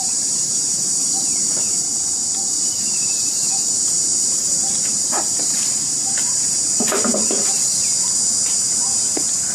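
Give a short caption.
Steady high-pitched chorus of insects, unbroken throughout.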